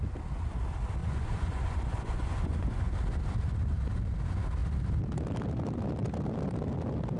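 Steady low rumble of wind buffeting the microphone and road noise from a moving car.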